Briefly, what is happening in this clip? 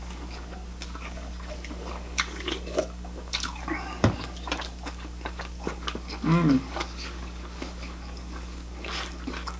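Close-up mouth sounds of people eating: chewing, with scattered small wet clicks and smacks.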